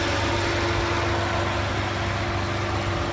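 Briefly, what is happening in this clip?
Ferrari 599 GTB's 6.0-litre V12 idling steadily.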